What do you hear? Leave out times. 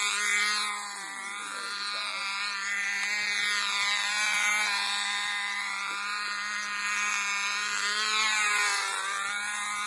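Small Cox model-airplane engine running flat out with a high-pitched buzz as the control-line plane circles.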